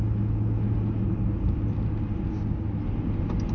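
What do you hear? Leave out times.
Car driving at motorway speed: a steady low rumble of engine and tyre noise.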